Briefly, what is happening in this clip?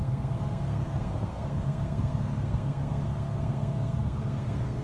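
A 250-horsepower outboard motor running at speed with a steady drone, over the rushing of its wake and wind on the microphone.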